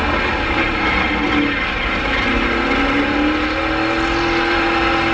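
JR late model race car's engine at speed, heard from inside the cockpit. Its pitch breaks off about one and a half seconds in, then comes back lower and climbs steadily as the car accelerates again.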